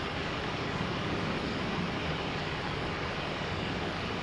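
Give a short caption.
Steady rushing hiss of an Airbus A319 flight deck in descending flight, the airflow and air-conditioning noise of the cockpit, even throughout with no distinct events.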